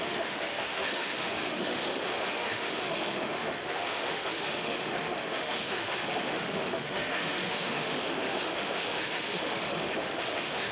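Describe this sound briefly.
Freight train of coal gondolas rolling past close by: a steady rumble of steel wheels on rail.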